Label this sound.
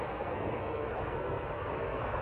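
jet airliner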